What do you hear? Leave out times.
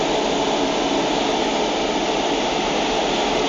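Claas Jaguar 980 self-propelled forage harvester chopping maize: a loud, steady machine noise of engine and cutterhead, with a whine and a rushing hiss.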